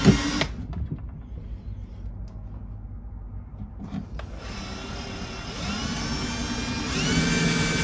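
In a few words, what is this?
drill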